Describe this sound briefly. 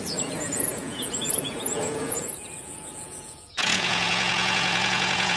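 Small birds chirping rapidly and high-pitched.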